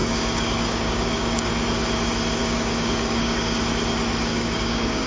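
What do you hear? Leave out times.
Mobile crane's engine running steadily as it lifts and swings a hot tub.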